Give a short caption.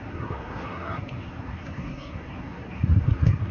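Chickens clucking and small birds chirping in the background.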